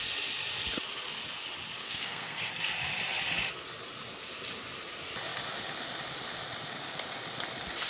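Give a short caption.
Masala-batter-coated paneer pieces deep-frying in hot oil in a kadai: a steady sizzle with small crackles.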